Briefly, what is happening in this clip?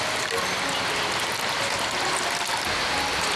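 Liquid pouring in a steady trickle through a fine metal mesh strainer into a bowl.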